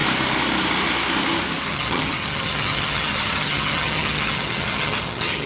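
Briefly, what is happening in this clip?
Vintage Massey-Harris tractor engine running steadily under load, pulling a weight-transfer sled slowly down a dirt track.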